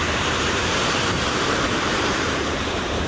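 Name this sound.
ocean waves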